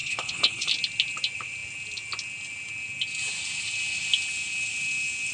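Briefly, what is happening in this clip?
Sweet-corn fritters frying in hot oil in a wok: a steady sizzle with scattered crackling pops.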